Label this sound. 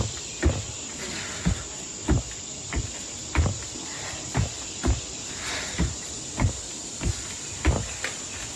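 exercise thuds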